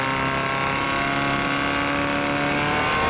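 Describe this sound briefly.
Portable fire pump's engine revving up and running at high, steady revs while it pumps water out to the hose lines.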